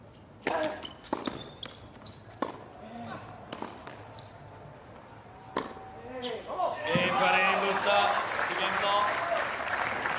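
Tennis rally: a serve and a string of sharp racket strikes on the ball over about five seconds. After the point ends, the crowd cheers and applauds, with many voices shouting at once, louder than the rally.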